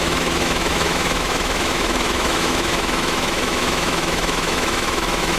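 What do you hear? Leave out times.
Two Pratt & Whitney PT6A turboprop engines and propellers of a DHC-6 Twin Otter heard from inside the cockpit on a steep landing approach: a steady, loud drone with a low humming propeller tone and rushing air.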